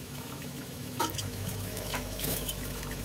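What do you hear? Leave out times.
Pet rat gnawing into a quail egg, the shell cracking and crunching in irregular small clicks and crackles, with hay bedding rustling.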